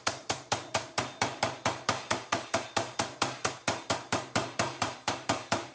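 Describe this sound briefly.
A wooden meat mallet pounds a chicken breast flat through a plastic bag on a plastic chopping board.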